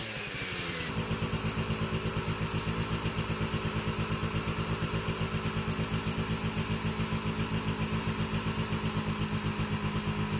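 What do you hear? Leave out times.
Cuyuna air-cooled twin-cylinder two-stroke engine running on a stand.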